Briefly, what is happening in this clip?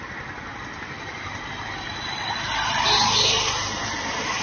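Heavy trucks and other road traffic passing on a wet road.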